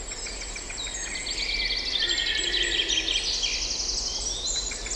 Soundscapes > Nature
5am Dawn Chorus in the Forest (Bedgebury Forest)
📍 Bedgebury Pinetum & Forest, England 12.05.2025 5am Recorded using a pair of DPA 4060s on Zoom F6
birdsong, dawn-chorus, field-recording, long, morning, nature, spring